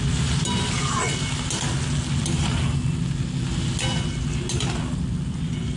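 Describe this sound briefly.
Metal spatula stirring boiled chana dal and vegetables in a metal kadai over a faint frying sizzle, with scattered light clicks of the spatula against the pan.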